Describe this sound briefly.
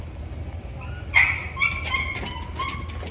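Shiba Inu giving a string of short, high-pitched excited whines.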